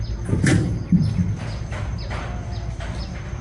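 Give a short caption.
Footsteps and a few sharp knocks.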